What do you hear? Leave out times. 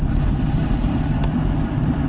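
Road bike tyres rolling on a paved road, a steady low rumble.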